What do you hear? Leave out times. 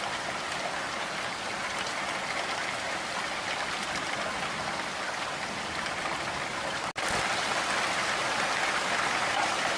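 Heavy rain falling, a steady even hiss.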